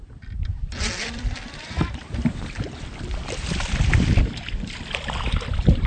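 Wind gusting on the microphone and water lapping against a fishing boat, with scattered knocks and clicks of handling.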